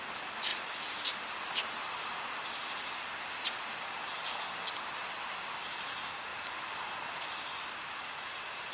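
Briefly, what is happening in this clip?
Insects chirring steadily.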